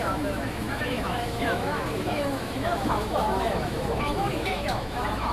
清水市場, New Taipei City - Walking through the traditional market
Walking through the traditional market, Very narrow alley